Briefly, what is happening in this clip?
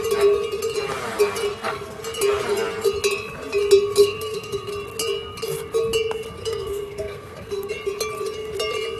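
Bells hung on pack yaks ringing and clanking steadily as a string of loaded yaks walks past, with many small sharp knocks among the ringing.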